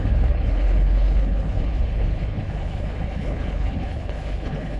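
Low engine rumble of traffic heard from inside a van's cab, stronger for the first two seconds and then settling to a steadier, lower level.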